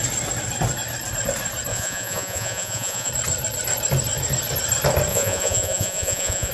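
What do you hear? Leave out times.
A group of vizsla puppies milling and play-wrestling on a tile floor: scattered light clicks of claws on tile and soft scuffling over a low rumble.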